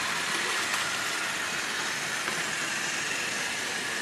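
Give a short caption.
Several battery-powered Plarail toy trains running at once on plastic track, including a suspended monorail: a steady whirring of their small electric motors and gears, without pause.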